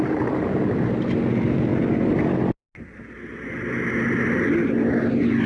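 Boeing B-17's four radial piston engines droning as it comes in low and passes overhead. The sound cuts out completely for a moment about two and a half seconds in, then swells back louder as the bomber passes.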